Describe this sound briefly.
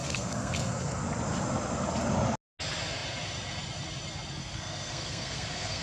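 Steady outdoor background noise, a low rumble with a hiss over it.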